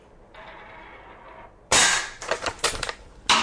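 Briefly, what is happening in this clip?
Umarex Legends Cowboy lever-action CO2 BB rifle being fired and cycled: sharp shots mixed with metallic clacks of the lever action ejecting the cartridge shells.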